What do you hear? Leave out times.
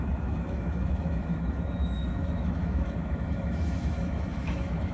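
JR West 227 series electric multiple unit pulling away from the platform at low speed: a steady low rumble with faint, steady humming tones from its running gear.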